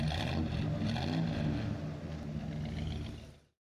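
Car engine revved twice in quick succession, then settling back and fading out near the end.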